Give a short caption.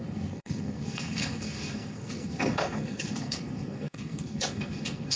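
Lecture-room background noise while the audience sets up: a low steady hum with scattered short knocks, clicks and rustles.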